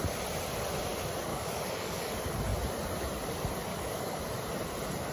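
River in high flow rushing over a low concrete weir and through white-water rapids: a steady, even rush of water, with wind buffeting the microphone a few times.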